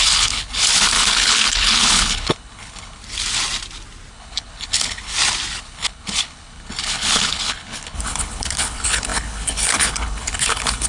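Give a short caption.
Dry reed stems rustling and crackling as they are pushed by hand into a wooden frame and packed tight into a panel.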